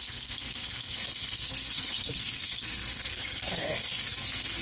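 Butter melting and sizzling in a pot, a steady fine crackle.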